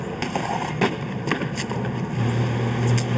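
A few sharp taps of shoes on concrete, then a soap shoe's plastic grind plate sliding along a metal stair handrail, heard as a steady low drone from about halfway through.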